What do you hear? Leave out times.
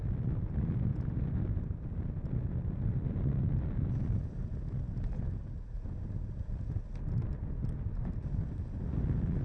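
Wind buffeting the microphone of a handlebar-mounted camera on a fast bicycle descent: a steady, fluttering low rumble.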